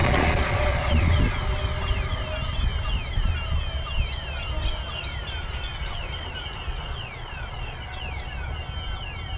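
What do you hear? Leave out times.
Adelaide Metro 4000-class electric train passing close by and pulling away.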